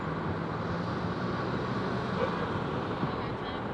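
Steady background traffic noise from a nearby road, with a faint low engine hum.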